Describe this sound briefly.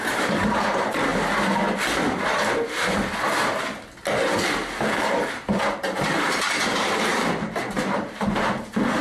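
A steel shovel scraping and turning a wet sand, gravel and lime mix for limecrete in a metal wheelbarrow, stroke after stroke, the blade grating on the tray.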